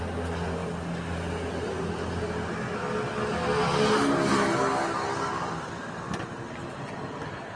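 Road traffic: a motor vehicle's engine runs steadily under general street noise, growing louder for a second or two about three and a half seconds in as a vehicle passes.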